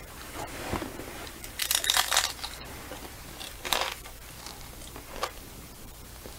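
A person chewing a mouthful of crunchy food close to the microphone, with irregular crunches a second or two apart over a faint steady low hum.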